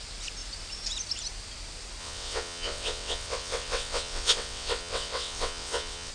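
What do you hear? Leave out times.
Chicks peeping with many short, high cheeps, with occasional low clucks from the broody hen.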